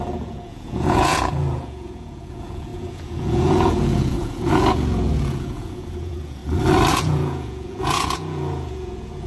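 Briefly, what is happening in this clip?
Jaguar F-PACE SVR's supercharged 5.0-litre V8 idling with a steady low rumble.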